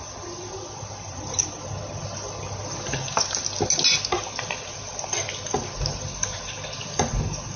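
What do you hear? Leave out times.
Sliced onions sizzling steadily in hot oil in a nonstick pan while a spatula stirs and scrapes them, with scattered knocks of the spatula against the pan.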